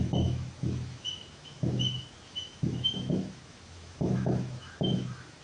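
Marker pen writing on a whiteboard: a string of faint knocks as the strokes land on the board, with short high squeaks from the marker tip.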